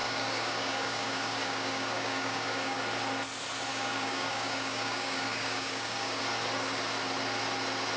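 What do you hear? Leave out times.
Niigata HN100B horizontal machining center running with its power on: a steady machine hum made of several constant tones, while its rotary pallet table turns.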